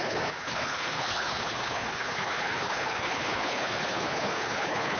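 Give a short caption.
Steady outdoor background noise: an even rushing hiss with no distinct events, like wind on the microphone.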